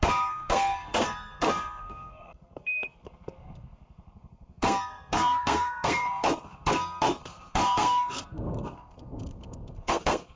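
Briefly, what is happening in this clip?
Rapid strings of shots from a Grand Power X-Calibur pistol, with steel targets ringing as they are hit. The shots come in quick bursts with short pauses between them.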